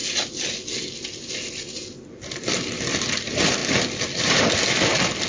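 Plastic freezer bag and cling wrap crinkling and rustling as a wrapped piece of meat is worked into the bag, going quieter for a moment about two seconds in.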